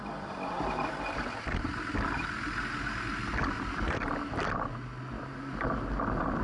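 Wind on the microphone and road rumble from a camera riding on a moving bicycle, with scattered knocks and rattles as it rolls over bumps. Loudest at the very start, then quieter, building again near the end.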